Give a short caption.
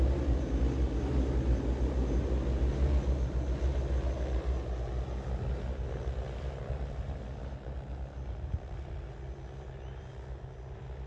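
DJI Agras T30 agricultural spraying drone's six rotors droning as it flies away.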